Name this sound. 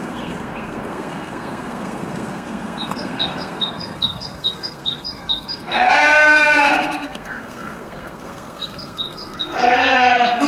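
goat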